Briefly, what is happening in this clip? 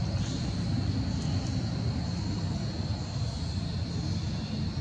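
Steady low rumble with a continuous high-pitched insect drone above it.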